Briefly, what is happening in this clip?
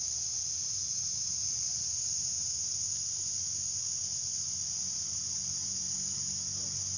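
Steady insect chorus in the forest canopy: an even, high-pitched hiss that never pauses, with a faint low hum underneath.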